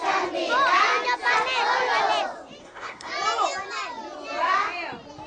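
A crowd of young children's voices, many talking and calling out over one another, with a brief lull about two and a half seconds in.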